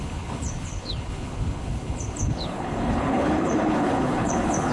Carretera General Arico Viejo, Arico Viejo, Santa Cruz de Tenerife, Hiszpania - The center of Arico Viejo
An ambient from a town located on Tenerife Island recorded from a bench. Cars passing by. Birds tweeting. Recording starts from opening a can of beer and finishes when the beer is over.